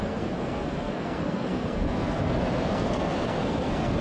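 Ocean surf breaking and washing up a sandy beach, with wind buffeting the microphone: a steady rush of noise that swells a little about halfway through.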